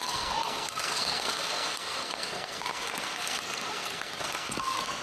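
Pickleball paddles striking plastic balls on several courts of a hardwood-floored sports hall: scattered sharp pops and clicks over a steady hubbub, with a few short squeaks.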